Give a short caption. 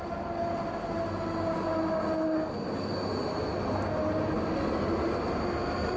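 Bombardier Cityrunner low-floor electric tram passing close by, wheels rumbling on the street track under the whine of its electric drive. The whine sags slightly.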